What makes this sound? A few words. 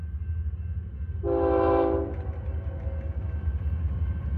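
train horn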